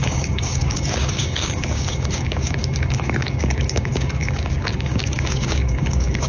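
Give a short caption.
A cat licking a squeeze-tube lickable treat from its packet, a fast run of wet licking and smacking clicks close to the microphone.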